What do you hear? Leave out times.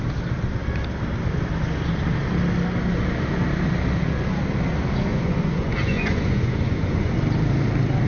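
Small motorcycle engine idling steadily.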